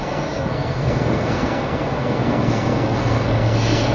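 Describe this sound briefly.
A Class 70 freight locomotive's V16 diesel engine drones steadily, growing louder as it comes up and passes, with a few higher steady tones over the low note.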